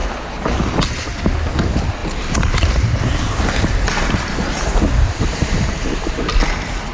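Ice hockey play: skate blades scraping and carving on the ice, with repeated sharp clacks of sticks and puck over a constant low rumble.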